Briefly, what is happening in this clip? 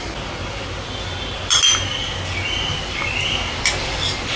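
Serving spoons and cutlery clinking against plates and bowls: about fifteen sharp, separate clinks at irregular intervals.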